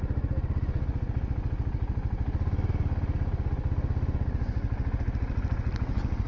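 Motorcycle engine running steadily under way, heard from the rider's seat, a dense low throb at an even pace.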